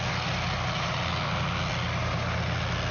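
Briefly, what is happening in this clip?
Lockheed Super Constellation's four Wright R-3350 radial piston engines running with a steady deep propeller drone.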